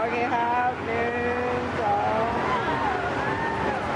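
Several people talking at once, voices overlapping over a steady background of crowd chatter.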